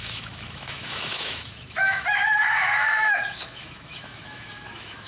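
A rooster crowing once, one call of about a second and a half, the loudest sound here. Before it come the rustles of lettuce leaves being handled.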